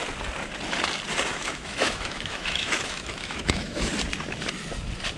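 Footsteps and rustling through dry grass and brush on an overgrown path, with irregular crackles of dry leaves and stems; one sharper snap comes about three and a half seconds in.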